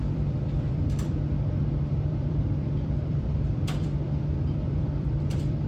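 Steady low hum of the room's ventilation, with a few sharp clicks spread through it, about four in all.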